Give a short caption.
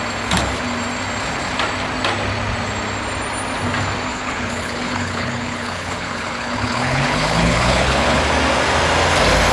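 McNeilus garbage truck's diesel engine running at a distance with a steady hum.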